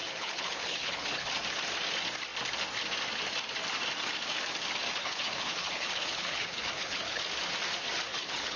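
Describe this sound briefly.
Hail pelting down on surfaces: a dense, steady clatter of countless small hailstone impacts.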